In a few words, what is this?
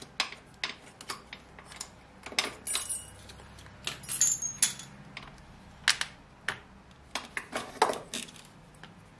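metal tools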